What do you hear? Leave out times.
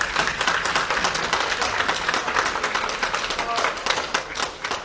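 A crowd clapping, with some voices calling out, after a baptism testimony.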